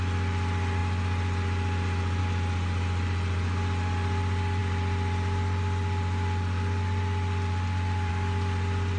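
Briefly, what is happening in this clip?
Tractor engine running steadily under load while pulling a disc plough: a constant deep drone with a fainter steady higher tone over it, unchanging throughout.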